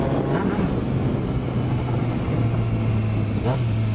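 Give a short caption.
Motorcycle engine running under way at steady revs.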